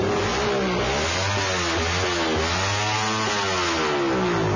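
Suzuki Raider 150's single-cylinder four-stroke engine through a loud exhaust, revved over and over in a sound check, its pitch climbing and falling several times.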